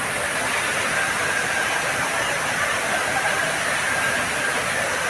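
A large fountain's water spouting and cascading over the rim of its basin into the pool, a steady rush.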